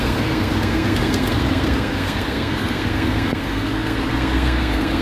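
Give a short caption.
Road traffic going past, cars swelling and fading one after another over a steady outdoor noise with a low rumble.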